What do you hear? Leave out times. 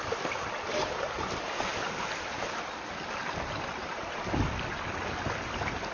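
Wind buffeting the microphone, rising and falling in gusts.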